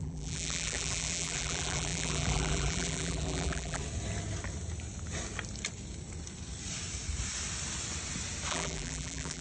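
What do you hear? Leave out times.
Steady sizzle from a hot barbecue grill, broken now and then by a few sharp clicks.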